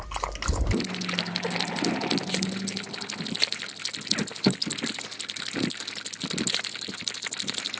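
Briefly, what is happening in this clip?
A small dog lapping water from a bowl: a faint, quick run of wet laps and clicks, drinking greedily.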